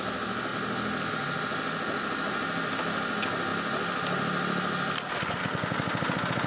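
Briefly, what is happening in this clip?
Honda GX120 single-cylinder four-stroke engine running while it burns off petrol that flooded the combustion chamber through a leaking carburettor float needle.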